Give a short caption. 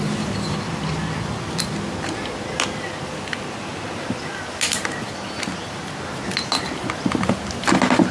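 Scattered clicks, ticks and light scrapes of a string trimmer head and its nylon line being handled as the line is threaded through the head.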